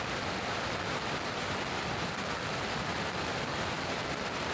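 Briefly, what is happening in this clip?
Steady heavy rain falling.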